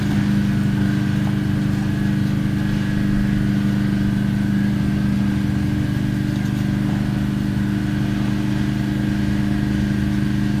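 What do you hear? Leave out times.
An engine running steadily at a constant speed, an even low hum with no revving.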